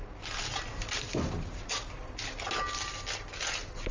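Whole mustard, fennel, fenugreek and cumin seeds being dry-roasted and stirred with a steel spatula in a metal kadhai, with dried red chillies tipped in: quiet, intermittent dry rustling and scraping.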